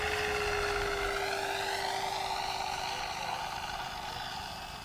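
Electric brushless motor and four-bladed propeller of an FMS F4U Corsair RC scale model in flight: a steady whine that drops slightly in pitch and fades as the model flies past and away.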